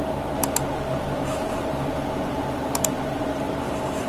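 Two computer mouse clicks, about half a second in and about three seconds in, each a quick press-and-release pair, over a steady low hum.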